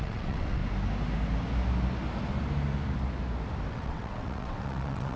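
Street traffic: a motor vehicle's engine passing close, its low rumble loudest about one and a half to two and a half seconds in, over steady road noise.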